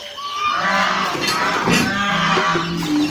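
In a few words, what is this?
cow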